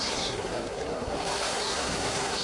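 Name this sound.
waves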